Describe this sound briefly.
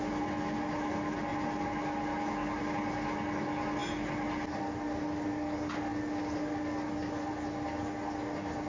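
Steady mechanical hum of bakery machinery, an unchanging drone with a constant low tone, and a few faint clicks over it.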